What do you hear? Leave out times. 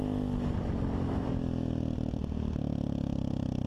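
Kawasaki KLR650's single-cylinder four-stroke engine running under way, its pitch climbing and dropping several times as the rider revs it up and eases off through the gears.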